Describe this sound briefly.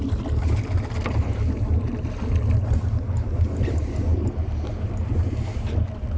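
Steady low rumble of wind buffeting the microphone aboard a small boat at sea, over the wash of water against the hull.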